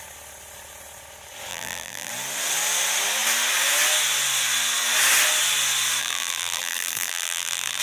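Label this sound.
car exhaust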